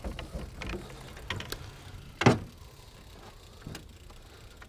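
Scattered knocks and clunks of gear being handled in a jon boat, with one sharp, loud thump about two and a half seconds in.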